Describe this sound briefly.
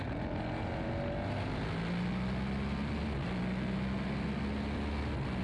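An engine running with a steady drone.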